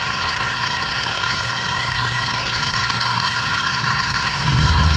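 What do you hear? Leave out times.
Benchtop milling machine running with a quarter-inch end mill.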